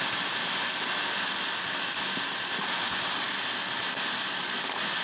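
Scattered sharp clicks of a computer keyboard and mouse being operated, irregular and a few per second, over a steady background hiss.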